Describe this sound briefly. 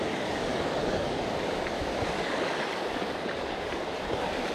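Sea waves washing onto a sandy beach, a steady hiss of small surf.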